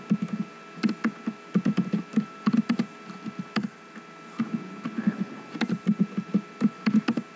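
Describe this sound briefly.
Typing on a computer keyboard in quick, irregular bursts of keystrokes with short pauses, over a steady hum.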